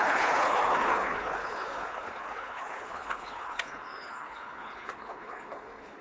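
A passing road vehicle's tyre and engine noise, loudest at first and then fading away over several seconds. There is a sharp click about four seconds in and a few faint high bird chirps.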